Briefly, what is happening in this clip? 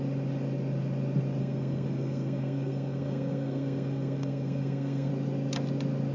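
John Deere X500 garden tractor's engine running steadily at a constant speed, with an even hum that never rises or falls.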